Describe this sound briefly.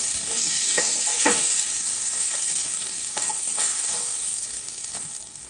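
Breakfast sausage links sizzling in hot grease in a cast-iron skillet, the sizzle slowly dying down.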